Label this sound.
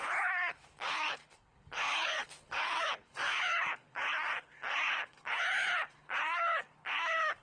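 crow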